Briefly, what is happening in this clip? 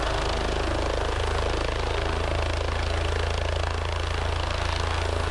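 Air ambulance helicopter running on the ground: a steady low rotor beat under a high turbine whine.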